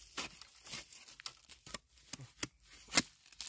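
A digging spade chopping into soil and roots to cut out a bamboo shoot: a run of sharp chops at about two a second, uneven, the loudest about three seconds in.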